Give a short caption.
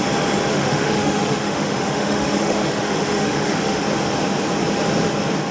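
Steady hum and hiss of busy city ambience, with a few faint held tones running through it.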